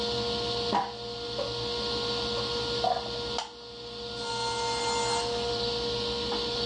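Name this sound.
plywood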